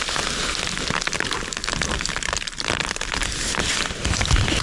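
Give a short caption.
Rain pattering on the bivy tent's fabric: scattered light ticks over a steady hiss.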